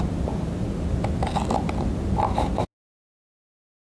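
Scissors cutting slowly around the rim of a thin plastic cup: faint, irregular snips and crackles of the plastic. The sound cuts off suddenly about three seconds in.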